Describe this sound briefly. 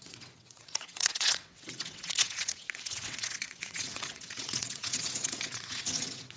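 Thin slices of dried bar soap crunching and snapping as they are crushed by hand into flakes, in repeated crackly bursts of uneven loudness.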